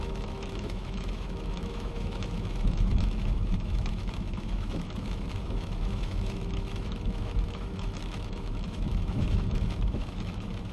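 Steady rain falling on a moving car's windshield and body, heard from inside the car, with the hiss of tyres on the wet road.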